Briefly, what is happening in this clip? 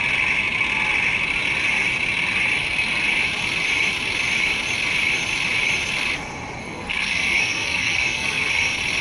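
Small electric drive motor and gears of a model truck whining.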